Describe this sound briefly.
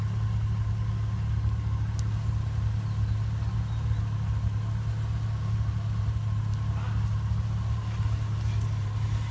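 Jeep CJ's engine running steadily at low revs as the off-roader creeps through deep mud, a constant low drone with no revving.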